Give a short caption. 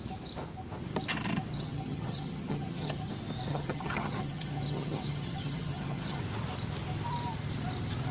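Outdoor ambience: small birds chirping.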